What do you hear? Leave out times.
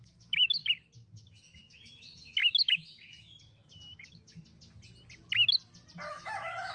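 Caged ashy tailorbird calling.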